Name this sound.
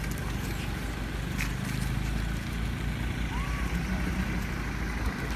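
vehicle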